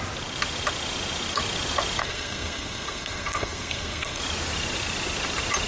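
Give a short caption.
Scattered small clicks and ticks of a small Phillips screwdriver and plastic parts on an HO scale model locomotive's underside as a coupler pocket screw is taken out and the coupler pocket removed.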